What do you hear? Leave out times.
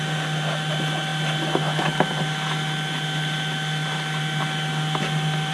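Steady electrical hum, with a few faint clicks and rustles from wires being pressed into a channel in a foam wing.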